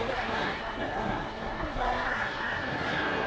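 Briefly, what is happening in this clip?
Jet engines of a Boeing 737-800 airliner (CFM56 turbofans) landing.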